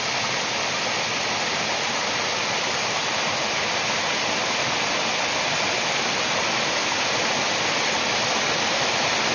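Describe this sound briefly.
Small waterfalls spilling down a rock bluff and splashing into a river: a steady rushing hiss that slowly grows louder.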